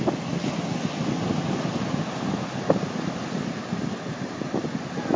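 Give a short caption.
Surf breaking and washing up the beach, with wind buffeting the microphone.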